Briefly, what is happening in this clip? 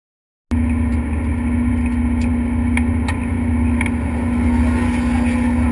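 Race car engine running at a steady speed, heard from inside the stripped, roll-caged cabin, with a few light clicks and rattles.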